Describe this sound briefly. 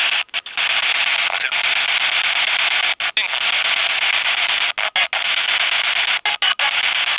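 Steady radio-like static hiss with no low end, cut by brief dropouts several times.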